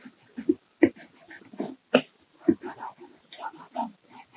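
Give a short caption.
Stylus tip tapping and scratching on an iPad Pro's glass screen: short separate strokes.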